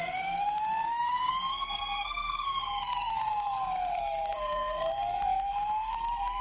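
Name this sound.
fire engine siren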